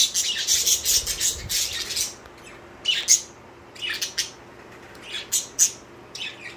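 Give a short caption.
Pet budgerigars chirping and chattering in irregular bursts of short, high chirps, with brief quiet gaps between bursts.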